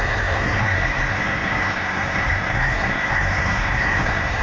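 Heavy truck's diesel engine running steadily at idle, with a steady high-pitched whine over it.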